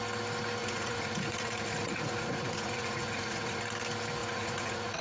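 Whisk beating dry baking ingredients (flour, baking soda, baking powder, salt) in a mixing bowl, a rapid run of small ticks and scrapes as the whisk strikes the bowl's sides.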